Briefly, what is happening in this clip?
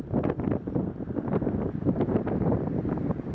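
Wind buffeting the microphone in irregular gusts, with an electric train running through on a far track.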